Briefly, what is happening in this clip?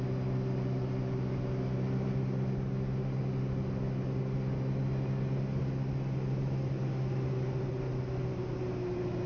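Jet ski engine running steadily under way on the water, a constant drone holding one pitch.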